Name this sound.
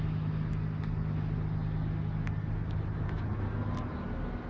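truck engine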